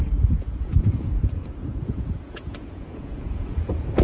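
Low rumble of handling noise and wind on a phone microphone, with a thump about a second in and a few faint ticks later, as the person filming moves out of the car.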